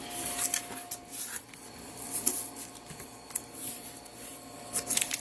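Cardboard box flaps being opened and handled, with scattered short rustles and taps, and a cluster of rustling near the end as the plastic wrapping inside is grabbed.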